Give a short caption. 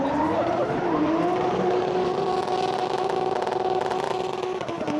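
Turbocharged Toyota 1JZ straight-six in a BMW E36 drift car, revving hard through drifts.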